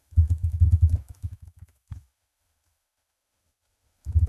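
Computer keyboard typing, dull quick keystrokes: a run of about two seconds, a pause, then another run near the end.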